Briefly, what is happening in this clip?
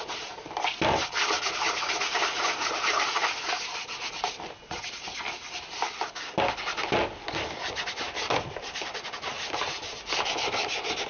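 A shoe brush scrubbing rapidly back and forth over a leather shoe.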